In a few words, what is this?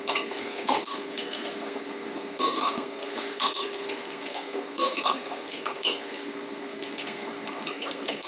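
armature rewinding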